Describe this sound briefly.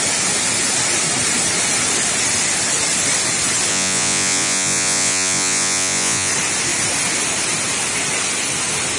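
Waterfall and mountain stream rushing over boulders.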